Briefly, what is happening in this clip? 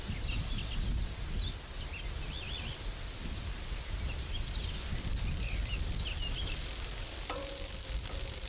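Rural outdoor ambience: small birds chirping over a steady low rumble.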